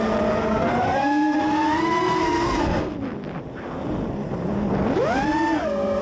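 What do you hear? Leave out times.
Armattan Marmotte FPV freestyle quadcopter's brushless motors and propellers whining, the pitch rising and falling with the throttle, heard from the camera on board.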